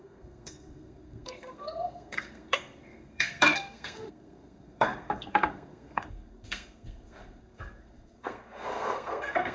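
Ceramic dishes and a clay meal tray clinking and knocking as food is placed in them and containers are set down, a run of sharp clinks with a short ring. Near the end comes a denser scraping and rustling as trays are moved.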